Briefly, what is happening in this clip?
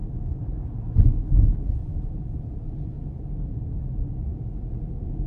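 A car driving through town, heard from inside the cabin as a steady low rumble of road and engine noise.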